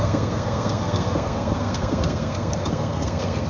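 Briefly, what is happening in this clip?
John Deere Gator utility vehicle driving over grass, its engine running with a steady low hum and light clicks and rattles from the body.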